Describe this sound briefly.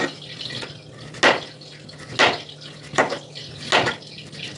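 Kitchen knife slicing through zucchini and knocking on a plastic cutting board.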